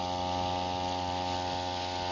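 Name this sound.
brush cutter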